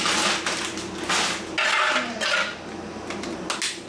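Plastic zip bags rustling and containers and utensils clattering as raw dog-food portions are packed by hand at a sink. Irregular rustling bursts, with a few sharp clicks near the end.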